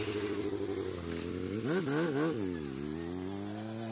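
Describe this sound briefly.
Motorcycle engine revving under a stunt rider's throttle.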